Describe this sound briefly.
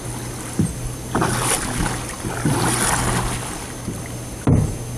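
Canoe being paddled in and brought alongside a wooden dock.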